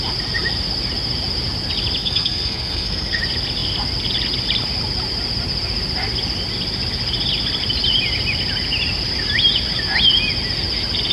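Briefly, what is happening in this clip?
Steady high-pitched insect drone.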